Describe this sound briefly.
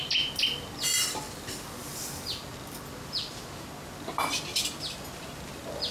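Small birds chirping: short, high, down-slurred chirps, repeated at intervals.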